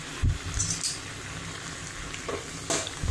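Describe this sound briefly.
Hibiscus-flower coconut pachadi bubbling and sizzling in a kadai, with a steel spoon stirring it and clicking against the pan several times.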